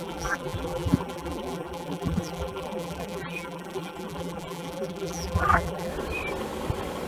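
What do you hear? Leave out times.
Frogs calling over a steady background.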